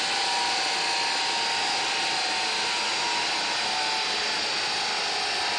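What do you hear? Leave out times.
Modified Toyota 86's 2.0-litre flat-four running through GReddy twin exhaust mufflers on a chassis dyno.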